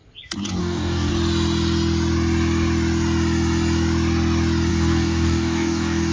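Battery-powered backpack sprayer's electric pump switching on with a click about half a second in, then running with a steady hum while spray hisses out of the nozzle. It starts to die away at the very end.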